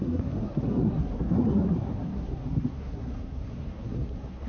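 Thunder rumbling over steady rain, the deep rumble swelling to its loudest about one and a half seconds in and then easing off.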